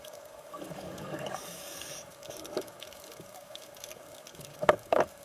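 Underwater sound on a scuba dive: a short hiss of the diver's regulator about a second in, bubbling, and two sharp clicks about four and a half seconds in, over a faint steady hum.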